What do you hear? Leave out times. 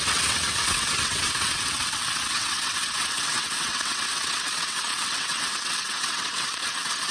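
Freedom Fireworks retro fountain firework burning.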